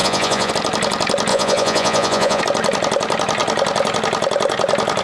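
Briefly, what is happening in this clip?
Self-built model hot-air engine (flame eater) running fast with a rapid, even clatter, driving a belt transmission and line shaft.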